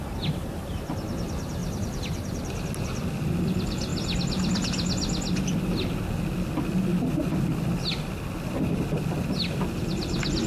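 Small birds chirping and trilling: several short rising chirps and three rapid, high trills of a couple of seconds each. Under them runs a low, soft murmur from the hens in the nest box, with one sharp click about two and a half seconds in.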